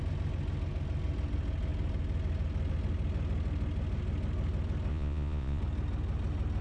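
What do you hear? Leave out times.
UTB Universal 445 DT tractor's four-cylinder diesel engine running steadily, heard from inside the tractor's cab.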